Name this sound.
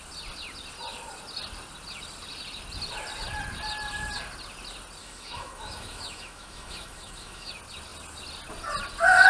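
rooster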